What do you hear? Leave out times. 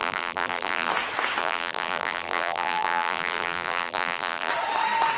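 An audience applauding, many hands clapping steadily.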